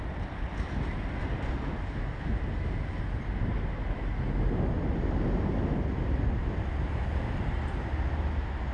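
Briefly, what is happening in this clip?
Wind buffeting the microphone of a bike-mounted camera while riding in traffic, a steady rumbling roar of wind and road noise.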